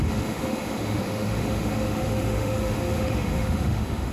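Walk-in cooler's condensing unit running steadily after its refrigerant recharge: condenser fan and compressor noise with a faint steady hum. It cuts off abruptly near the end.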